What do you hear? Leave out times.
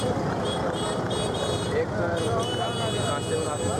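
Crowd of people talking over one another on a street.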